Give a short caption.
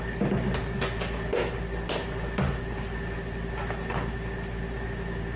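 About half a dozen faint, scattered clicks and taps of makeup products and brushes being handled, over a low steady electrical hum.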